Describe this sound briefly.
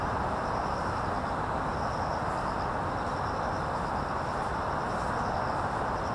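An insect trilling steadily at a high pitch, slightly pulsing, over a constant rushing background noise.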